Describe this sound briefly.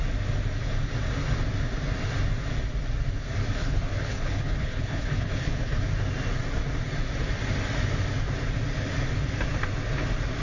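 Steady rush of airflow over a glider's canopy on final approach.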